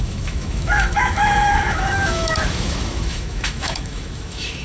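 A rooster crows once, a pitched call of nearly two seconds that drops in pitch at its end, over a low steady rumble. A sharp ringing clink sounds right at the end.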